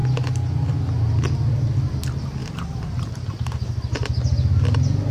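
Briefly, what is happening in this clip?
Close-up eating sounds: chewing and crunching of rice and chilli-fried fish eaten by hand, with sharp clicks and small taps of fingers on the plate.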